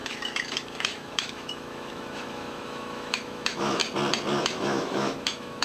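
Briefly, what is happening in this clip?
Gison GPW-4500 pneumatic air hammer, rated at 4,500 blows a minute, running with a steady tone as its chisel chips ceramic tiles off a wall.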